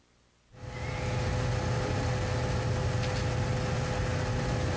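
A steady hum with hiss and a constant tone starts abruptly about half a second in, after faint hiss.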